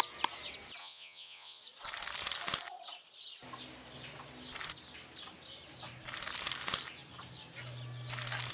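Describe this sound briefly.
Small wooden sticks and a toy picket fence being handled and set into sand.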